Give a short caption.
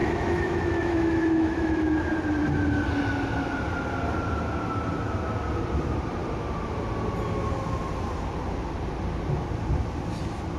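Tokyu 8500 series train's Hitachi traction motors whining under the car floor.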